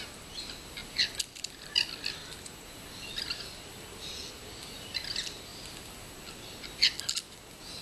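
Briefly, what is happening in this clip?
Rainbow lorikeets calling.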